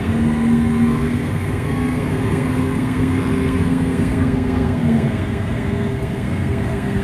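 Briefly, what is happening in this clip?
Komatsu HD785-7 haul truck's diesel engine heard from inside the cab, running under way with its engine speed stepping up and down.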